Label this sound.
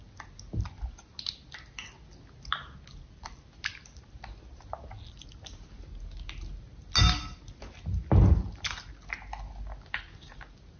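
slime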